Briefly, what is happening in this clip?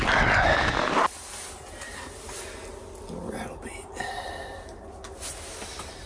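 Snow crunching and scuffing under hands and boots.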